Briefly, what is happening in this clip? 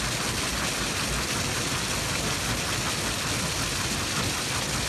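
Yongwon Super Cone SP500 cone crusher running at 800 rpm while rock is fed into it and crushed: a loud, steady, even noise with no pauses.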